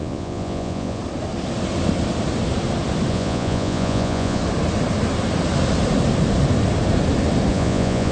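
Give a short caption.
Sea surf washing over rocks.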